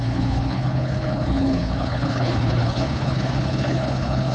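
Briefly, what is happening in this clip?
Komatsu PC75UU-3 mini excavator's diesel engine running steadily under hydraulic load as the boom and arm are worked and the upper structure swings, with a few sharp knocks.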